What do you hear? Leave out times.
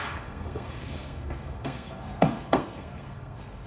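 Push broom sweeping a concrete floor: four short, sharp strokes.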